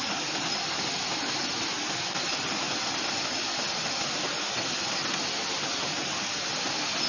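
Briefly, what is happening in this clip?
Steady forest ambience.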